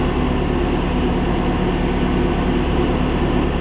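Electric radiator fan of a 1988 Dodge 2.2L running steadily with the engine idling, heard from inside the cabin; the engine computer has switched the fan on to bring the engine temperature down.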